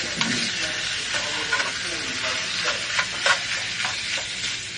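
Ground beef sizzling in a frying pan while a spatula stirs and scrapes through it, with a few sharper scrapes against the pan a little past halfway.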